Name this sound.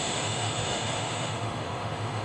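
vape pen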